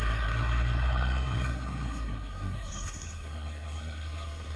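Low, steady rumble of an idling vehicle engine. It swells louder for the first two seconds, then settles back.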